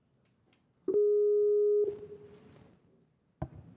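A single steady telephone line tone, about a second long, starting abruptly about a second in and then fading, as a phone call to a remote speaker is being connected; a sharp click follows near the end.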